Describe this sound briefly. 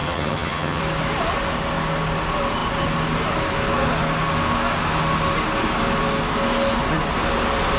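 City street traffic, with a double-decker bus's engine running close by as a steady hum over the noise of passing cars.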